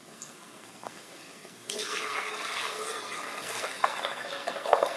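Water pouring from a glass pitcher into a blender jar of almonds, starting about two seconds in after near silence and running on steadily.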